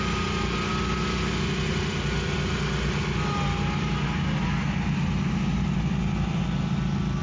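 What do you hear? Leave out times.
Engines of commercial stand-on zero-turn lawn mowers running steadily at working speed, a constant low drone that swells slightly now and then as the machines move around.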